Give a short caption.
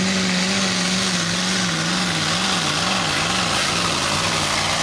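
Heavily modified diesel engine of a pulling truck at full power, dragging a weight-transfer sled. It runs loud and continuous.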